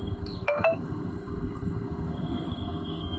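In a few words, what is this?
spoon and bowl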